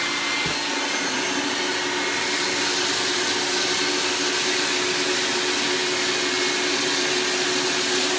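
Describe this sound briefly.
A carpet-cleaning extraction machine runs as its floor wand is passed over the carpet, the vacuum pulling the water back out of the pile. It makes a steady, loud suction rush with a steady hum under it.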